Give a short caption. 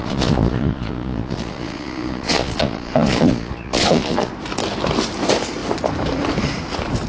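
A crank handle winding a motorhome's rear corner steady, with irregular metal clicks and knocks.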